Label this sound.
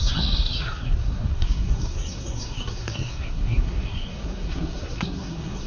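birds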